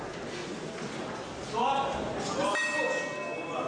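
A ring bell struck once about two and a half seconds in and left ringing with a steady tone, signalling the end of the fight, over shouting voices.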